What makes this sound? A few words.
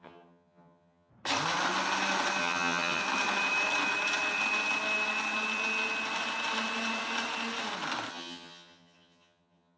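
blender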